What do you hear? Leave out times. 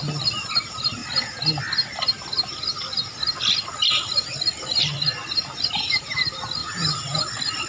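Birds chirping outdoors: a fast, steady run of high chirps throughout.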